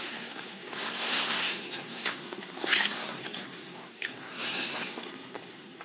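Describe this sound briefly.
Close-miked chewing of a mouthful of burger with bacon and lettuce.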